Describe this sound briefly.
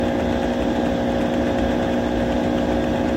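A steady hum holding several constant tones, like electrical equipment or a fan running.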